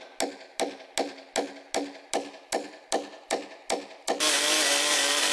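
Rapid, evenly paced hatchet strikes on a spruce log, about two and a half a second. About four seconds in they give way abruptly to a chainsaw running steadily.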